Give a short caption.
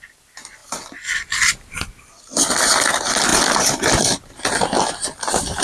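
Newspaper wrapping crinkling and tearing in several bursts as a newspaper-wrapped plant pot is lifted out of a box and unwrapped.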